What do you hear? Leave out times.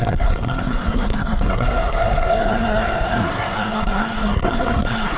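Vekoma suspended looping coaster train running along its steel track: a loud, steady rumble with a steady high whine over it.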